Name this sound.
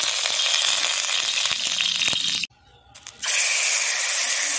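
frying fish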